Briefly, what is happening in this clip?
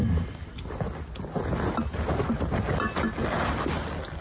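Footsteps crunching and shuffling through dry leaf litter and twigs, with irregular rustling and a couple of sharp clicks.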